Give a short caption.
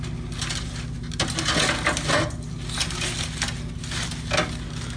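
Artificial leaf and flower stems rustling and crinkling as they are handled and tucked into a centerpiece arrangement.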